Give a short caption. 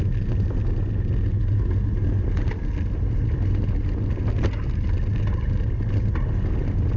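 A cyclocross bike ridden over rough ground: a steady low rumble of wind and tyres on the microphone.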